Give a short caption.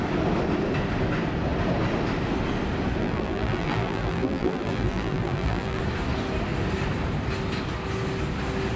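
Kawasaki R211A subway cars rolling through an elevated station, their wheels clicking over rail joints with a continuous rumble.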